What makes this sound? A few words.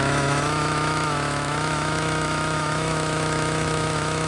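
brush cutter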